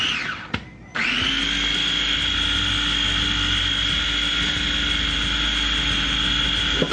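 A small countertop blender's motor starts about half a second in and runs at a steady, even whine, then stops shortly before the end. Oil is being drizzled in through the lid's vent opening as it blends.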